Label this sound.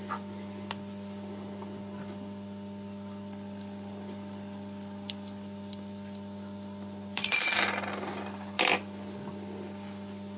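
metal clink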